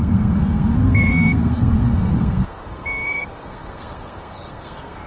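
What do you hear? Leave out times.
European golden plover calling.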